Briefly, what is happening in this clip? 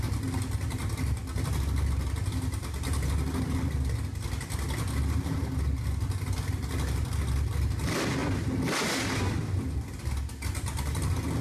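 Chevrolet Camaro Z28's V8 engine running at a loud, slightly uneven idle just after being started, with two brief revs.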